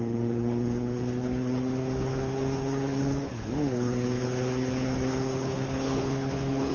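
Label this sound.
motorcycle engine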